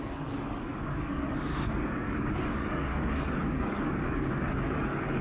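Rumble of passing motor traffic, growing steadily louder.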